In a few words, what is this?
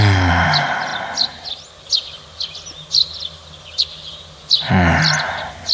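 sigh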